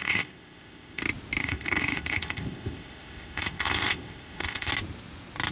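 Hammer driving spiral finishing nails through a half-inch plywood butt joint, in several short runs of quick taps with pauses between.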